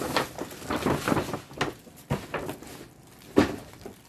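Plastic wrapping and bags rustling and crinkling in irregular handfuls as a handbag in a plastic cover is lifted out of a paper shopping bag, with one sharp knock about three and a half seconds in.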